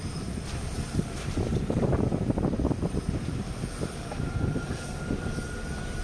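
Car driving along a rough road, heard from inside the cabin: a steady low rumble of tyres and engine that grows rougher and louder for about a second, around one and a half seconds in. A faint steady high whine runs through the second half.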